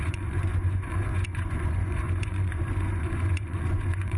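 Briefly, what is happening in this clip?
Steady low rumble of wind and road vibration from a bicycle being ridden, picked up by a GoPro Hero 2 in its housing on the seat post, with many small knocks from bumps in the road surface.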